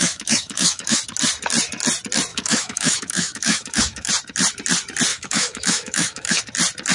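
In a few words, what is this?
spray bottle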